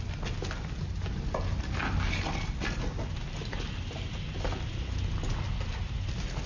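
Small fires crackling over a steady low rumble, with scattered small clicks and ticks and a few louder crackles about one and a half to two and a half seconds in.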